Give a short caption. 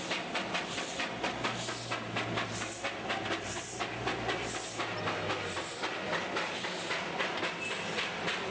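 Darjeeling Himalayan Railway 0-4-0 saddle-tank steam locomotive working, its exhaust beating rapidly and evenly.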